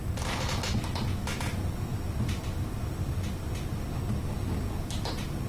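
Computer keyboard keys clacking in scattered short runs, picked up by a camera microphone over a steady low hum, with a quick cluster of sharp clicks near the end.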